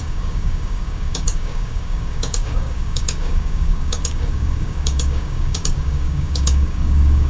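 Eight faint computer mouse clicks, about one a second. Each is a quick double tick of the button pressing and releasing as a cell is placed in a step-sequencer grid.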